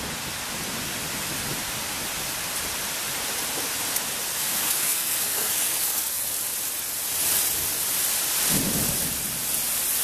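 Thunderstorm rain hissing steadily as the downpour sweeps in, growing heavier about halfway through. A loud low rumble comes about eight and a half seconds in.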